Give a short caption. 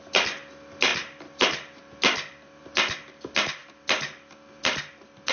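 Pneumatic brad nailer driving nails into wooden boards.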